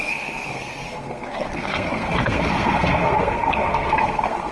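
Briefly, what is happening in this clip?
Scuba regulator breathing underwater.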